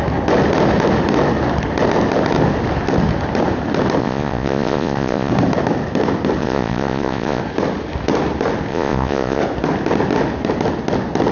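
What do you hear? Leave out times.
Aerial fireworks display.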